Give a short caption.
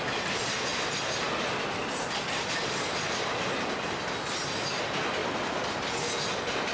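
A double-stack intermodal container train's well cars rolling past, their steel wheels on the rails making a steady, unbroken noise.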